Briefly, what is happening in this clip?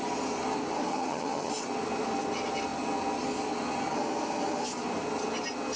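Bench drill press running steadily with a constant motor whine, its bit drilling 5.5 mm clearance holes through small steel bracket plates.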